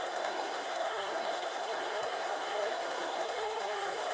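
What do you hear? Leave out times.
Harbor Freight 93212 7x10 mini lathe running at speed, its variable-speed motor and gearing making a steady whine with several held tones, including a high one. The tool bit is taking very light cuts off an aluminum lens barrel.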